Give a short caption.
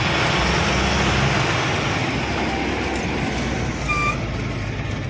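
Truck engine running and road noise heard from inside the cab while driving, a steady low rumble.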